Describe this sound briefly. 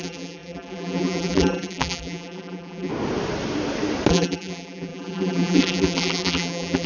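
Fireworks display.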